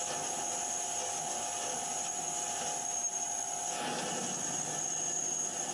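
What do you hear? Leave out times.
Vintage Karger metal lathe running while a boring bar takes a heavy cut inside a spinning metal ring, chips curling off the insert: a steady machine whine over a rough cutting noise.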